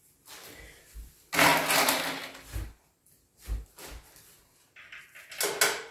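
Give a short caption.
Steel fire pit table panels being handled and fitted by hand.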